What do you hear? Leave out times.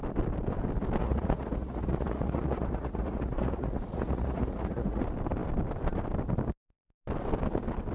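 Wind buffeting the microphone on the deck of a moving cruise boat: a loud, gusty rumble.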